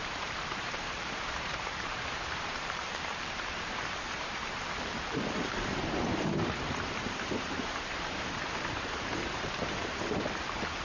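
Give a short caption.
Steady rain falling, with thunder rumbling low several times.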